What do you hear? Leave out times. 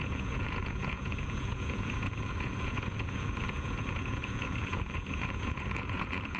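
Onboard sound of a Bandolero race car's small single-cylinder Briggs & Stratton engine running hard at steady high revs while lapping the oval.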